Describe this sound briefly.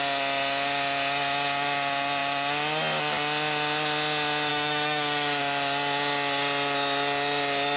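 Two-stroke chainsaw on a chainsaw mill ripping a poplar log lengthwise into boards.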